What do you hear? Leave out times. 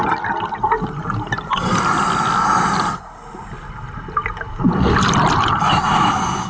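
Scuba regulator breathing heard underwater.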